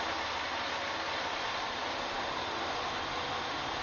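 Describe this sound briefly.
JR Shikoku 7200 series electric train pulling out: the traction motors' whine climbs slowly in pitch as it accelerates, over the steady rumble of the moving train.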